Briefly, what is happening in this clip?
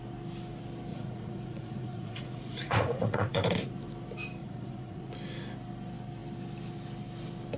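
Scattered light metallic clicks and taps from fly-tying tools against the vise and hook while the fly is being finished off.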